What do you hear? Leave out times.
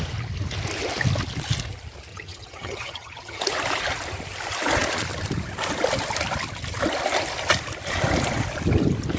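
Water splashing and sloshing in the shallows around a landing net as a hooked fish is brought in, in irregular surges. Strong wind rumbles on the microphone underneath.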